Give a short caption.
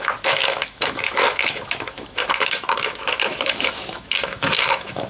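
Dry kibble rattling and clicking against a plastic slow-feeder bowl as a dog noses and eats its way around the bowl's knobs, in irregular bursts with short pauses between.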